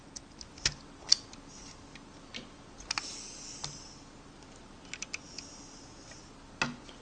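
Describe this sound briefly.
Handling noise: scattered light clicks and taps from a hand touching the camera and the plastic Lego truck.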